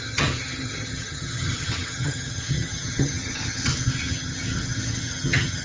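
Lavash flatbread cooking in a dry frying pan over a gas burner: a faint, steady low rumble with a light hiss and a few soft clicks, the loudest about five seconds in.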